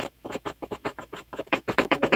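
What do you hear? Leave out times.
Stick of chalk on a chalkboard-painted wall: scratchy drawing strokes mixed with quick runs of sharp taps as dots are dabbed onto the board.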